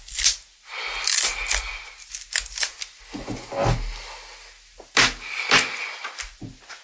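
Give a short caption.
Small objects being handled, among them a USB-A to USB-C cable: irregular clicks, crackles and rustling.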